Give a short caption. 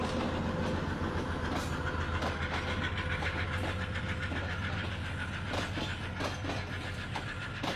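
Passenger train pulling out.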